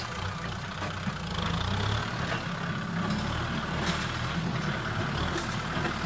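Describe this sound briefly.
Kubota M6040 SU tractor's diesel engine running steadily under load as the tractor works dry field soil, with a few brief knocks.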